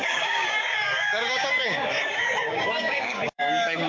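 Several gamecock roosters crowing over one another, continuously, with crowd voices beneath. The sound drops out for a split second about three and a half seconds in.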